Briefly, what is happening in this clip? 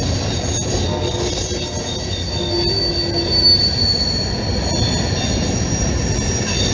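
Freight train cars rolling past.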